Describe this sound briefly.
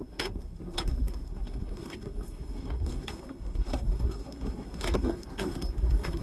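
Jeep Wrangler rolling slowly over a rocky dirt track, heard from inside the cab: a low engine and tyre rumble with frequent rattles and clinks as the vehicle jolts over the stones.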